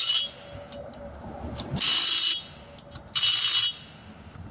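Pneumatic impact wrench run in short bursts of about half a second, tightening the lug nuts as the wheel goes back on: a burst ends just after the start, then two more follow about two and three and a half seconds in.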